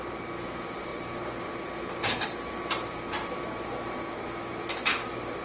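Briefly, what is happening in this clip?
Dishes and cups clinking as they are set down on a metal dish-return rack.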